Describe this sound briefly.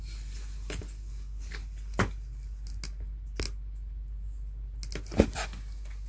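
Kittens' claws catching and scratching on a fleece blanket as they move about and groom, giving soft rustles and scattered small clicks, with a steady low hum underneath.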